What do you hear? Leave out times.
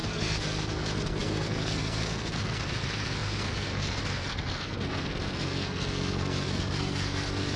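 Motorcycle engine running at a steady road speed with heavy wind noise on the microphone.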